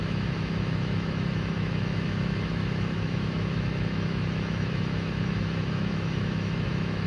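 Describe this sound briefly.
An engine running steadily at constant speed: an even, low drone that does not change in pitch.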